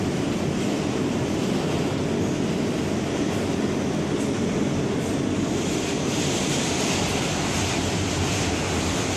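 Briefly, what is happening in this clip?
R160 subway car running at speed, heard from inside the car: a loud, steady rumble of wheels on the rails and the running gear.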